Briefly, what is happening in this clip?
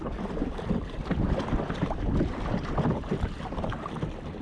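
Kayak paddling: paddle blades dipping and splashing in lagoon water at an uneven pace, with wind buffeting the microphone.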